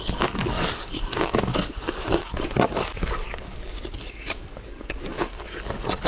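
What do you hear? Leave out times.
Close-miked crunching and chewing of mouthfuls of soft, powdery dyed shaved ice, a dense, irregular run of small crunches, with a metal spoon now and then scooping ice in a plastic bowl.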